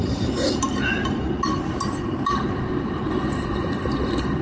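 A spoon clinking against a soup bowl: three sharp, ringing clinks between about one and a half and two and a half seconds in, with a few fainter taps.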